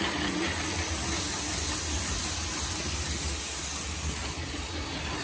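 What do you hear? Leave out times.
Battery-powered Plarail toy train of the Kintetsu 80000 series Hinotori running on plastic track: a steady whirr of its small motor and gears with a rattle.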